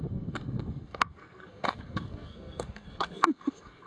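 Sharp hand claps, about eight or nine at uneven spacing, echoing off the long stone walls of Chichen Itza's Great Ball Court, which is known for its repeating echo.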